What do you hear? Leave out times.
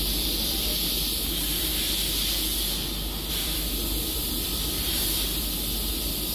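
A steady hiss with a low hum beneath it.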